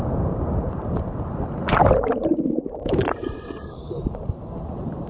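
Steady roar of white water churning at the foot of a large waterfall. About one and a half seconds in, water splashes hard against the microphone, and for the next couple of seconds the sound turns muffled and gurgling before the roar returns near the end.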